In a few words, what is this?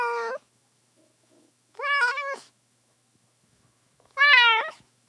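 cat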